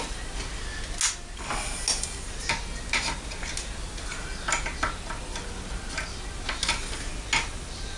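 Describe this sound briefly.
Small irregular clicks and taps of cable connectors being plugged back into the circuit boards of a plasma TV.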